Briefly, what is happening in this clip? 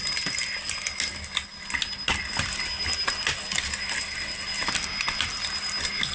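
RC bulldozer model's electric drive running its 3D-printed plastic track chain.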